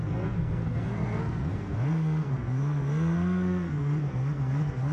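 Snowmobile engine running hard under throttle as the sled is ridden through deep snow, its pitch rising and falling several times as the rider works the throttle, highest in a long rise about halfway through.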